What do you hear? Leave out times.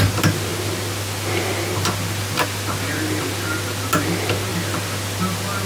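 Lock pick clicking and scraping against the pin tumblers of a brass Securit double euro cylinder lock held under a tension wrench: short, sharp, irregular clicks. A steady low hum runs underneath.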